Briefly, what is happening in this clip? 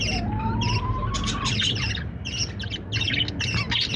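Small caged birds chirping and twittering continuously, a dense run of short high chirps with occasional rising whistled notes.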